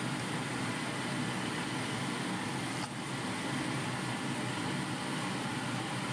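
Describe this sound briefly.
Shredded chicken in soy sauce and vinegar sizzling in a hot nonstick frying pan as it is stirred with a silicone spatula: a loud, steady hiss.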